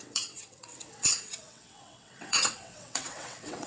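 Ground almond paste being scraped from a container into a stainless steel saucepan of milk: about five sharp metal clinks against the pan, the loudest about a second in and near the middle, with quiet gaps between.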